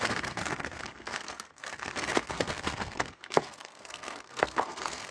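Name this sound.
plastic bag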